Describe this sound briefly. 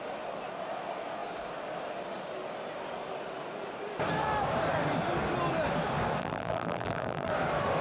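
Football stadium crowd noise.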